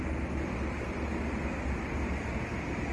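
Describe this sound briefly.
Mixed vegetables frying in a pan, with a few light clicks of the wooden spoon, over a steady machine hum.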